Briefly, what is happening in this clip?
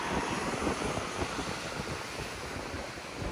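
Heavy ocean surf breaking and churning against a stone sea wall, with strong wind buffeting the microphone in gusts.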